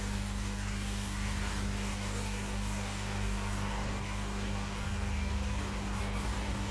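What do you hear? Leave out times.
A steady hiss over a low, even hum as a heat tool warms a thick battery-cable terminal lug for soldering.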